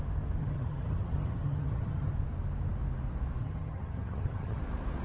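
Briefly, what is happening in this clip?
City street traffic.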